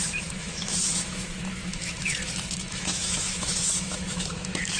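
Soft rustling of newspaper and gritty scraping of potash-and-sulphur powder as it is pressed by hand into a small glass bottle, in short bursts with a few faint ticks.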